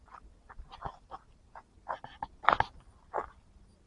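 Footsteps crunching on dry leaf litter and loose stones of a forest path: faint, irregular crackles at walking pace, loudest about three-quarters of the way through.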